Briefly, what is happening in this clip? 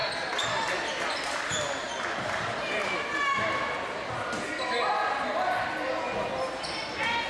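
Gymnasium crowd talking and calling out during a basketball game, with a basketball bouncing on the hardwood court and short high squeaks, all echoing in the large hall.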